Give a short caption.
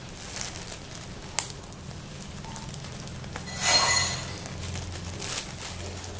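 Thin plastic bag crinkling and rustling as two parakeets, an Alexandrine and an Indian ringneck, poke their beaks into it and pick at the food inside.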